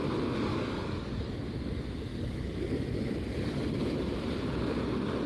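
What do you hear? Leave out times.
Small sea waves breaking and washing up a sandy beach: a steady rush of surf that swells and eases.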